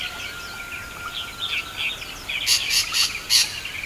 Soundscapes > Nature
Ambient of a village on a spring morning
A simple recording showcases the atmosphere and characteristics of rural areas in the early morning. The sound was recorded around 6:30 in the morning.
airplane, ambient, atmosphere, background, birds, calm, car, countryside, dawn, field-recording, insects, morning, nature, outdoor, outside, recording, rooster, rural, soundscape, spring, village, water